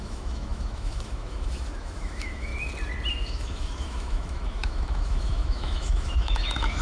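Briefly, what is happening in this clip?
Woodland ambience: scattered small songbird chirps and calls over a steady low rumble, with a few sharp clicks.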